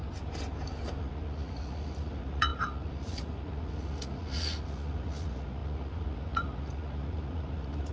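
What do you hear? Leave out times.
A painted wooden spoon clinking against a glass soup mug a few times, each tap ringing briefly.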